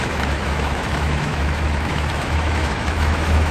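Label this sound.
rain on umbrella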